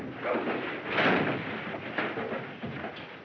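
Scuffling, thuds and crashes of a fistfight on an old film soundtrack, heaviest about half a second in.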